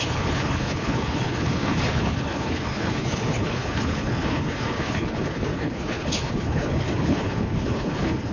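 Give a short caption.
Freight train cars rolling past at a level crossing: a steady rumble of steel wheels on rail with a clickety-clack of wheels over joints.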